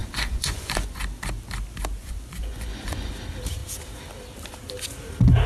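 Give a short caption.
Tap water running onto a rebuildable atomizer deck and into a stainless steel sink, rinsing the soap off the coil.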